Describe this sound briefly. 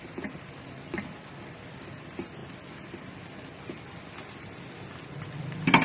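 Spoon spreading boiled rice in a steel pot: soft scrapes and light ticks.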